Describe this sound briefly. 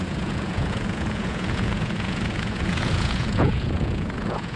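Airflow buffeting a helmet camera's microphone during a parachute canopy descent.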